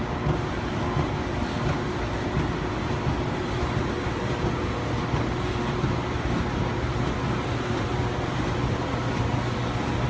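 Automatic five-colour flexo printer slotter die cutter running: a steady mechanical din with a low hum and a faint regular beat, about three beats every two seconds.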